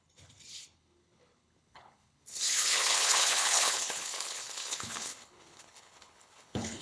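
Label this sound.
frying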